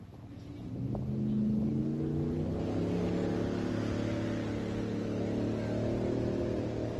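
Airboat engine and propeller running at high power, swelling in loudness about a second in and then holding, its pitch wavering a little over a steady hiss.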